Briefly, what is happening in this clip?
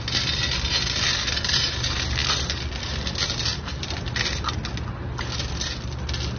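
Dry cat kibble poured from a plastic scoop onto a metal tray, a dense rattling patter of pellets hitting the metal.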